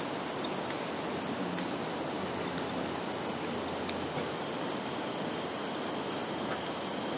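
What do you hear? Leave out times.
A dense chorus of field insects singing: a steady, high-pitched, unbroken drone, with a few faint short clicks here and there.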